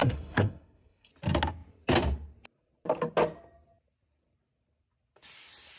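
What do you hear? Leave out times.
Clear plastic fridge bins and containers being handled and set down, a run of knocks and clatters.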